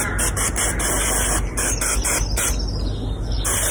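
L'Oréal Magic Retouch root touch-up aerosol can spraying, a high hiss in a run of short blasts, then a pause and a longer blast near the end.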